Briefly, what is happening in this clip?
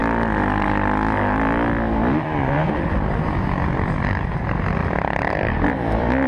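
Motocross bike engine heard from the rider's helmet, revving up and dropping back over and over as the bike accelerates, shifts and rolls off around the track.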